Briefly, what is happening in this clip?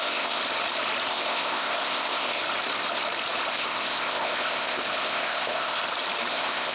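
Steady rush of running water, unchanging throughout.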